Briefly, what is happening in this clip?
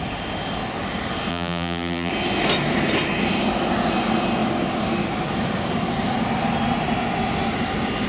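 Jet airliner engines at an airport.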